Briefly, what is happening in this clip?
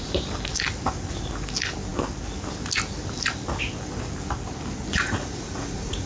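Close-up chewing of crispy fried chicken: scattered soft crunches and mouth clicks, about a dozen, irregularly spaced, over a quiet room.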